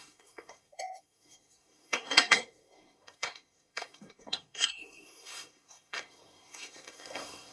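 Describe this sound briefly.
Metal bicycle parts clicking and clinking as they are handled and fitted at the crankset of a bike in a repair stand.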